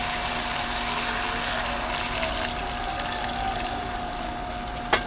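Water poured in a steady stream into a wok of simmering noodles and broth, topping up the soup as it boils down. There are a couple of light knocks near the end.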